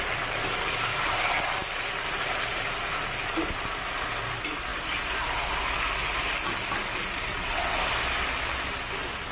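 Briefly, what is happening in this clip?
Chicken pieces and onions sizzling in hot oil in an iron kadai, the sizzle swelling and easing as a metal spatula stirs and turns them against the pan. A low steady rumble runs underneath.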